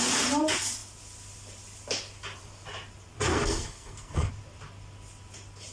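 Kitchen knocks and thuds as a refrigerator door is shut: the loudest, a double thud about three seconds in, with a lighter knock before it and another about a second after.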